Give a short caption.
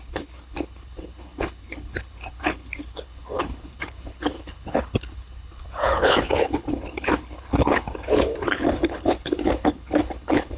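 A person chewing food close to the microphone.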